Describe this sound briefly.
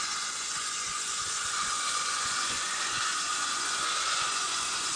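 Circular table saw ripping a wide wooden board: a loud, steady whine over cutting noise.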